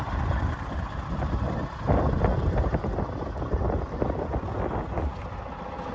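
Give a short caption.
Detroit Diesel engine of a 1994 International 9200 tractor truck idling steadily, its sound swelling and fading as the listener moves around the truck.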